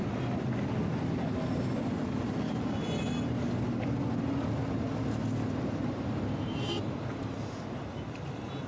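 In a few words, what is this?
traffic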